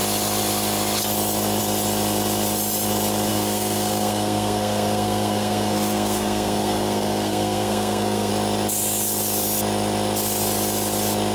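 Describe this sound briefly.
Compressed air hissing in on-and-off bursts from an air-hose blow gun as it blows dust out of a vacuum-tube television chassis.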